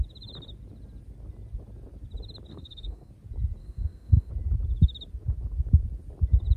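Hands pressing and rubbing over a clothed back during a massage, heard as low muffled thumps and rustling. A short, high trilled chirp repeats about every two seconds.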